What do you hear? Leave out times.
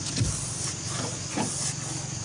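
Paintbrush strokes rubbing paint onto rough wooden board siding, with a few sharp knocks from time to time, over a steady high chorus of insects.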